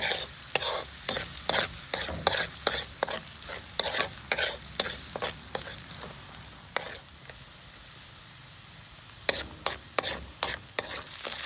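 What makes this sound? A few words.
stir-frying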